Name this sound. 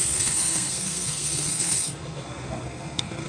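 wood scraping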